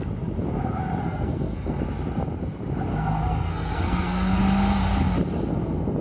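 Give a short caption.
Mitsubishi Lancer sedan's engine revving hard as it is driven quickly through a cone course.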